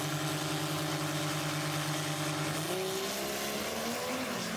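Diesel pickup truck engines held at steady high revs on a drag strip's starting line. About three seconds in the engine note jumps and then rises and falls.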